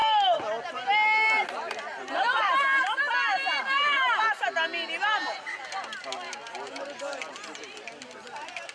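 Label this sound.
shouting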